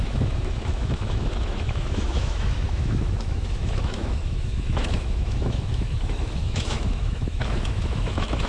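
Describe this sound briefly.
Wind buffeting the camera microphone of a mountain bike riding fast down a dirt trail, with scattered knocks and rattles from the bike and tyres over the bumpy ground.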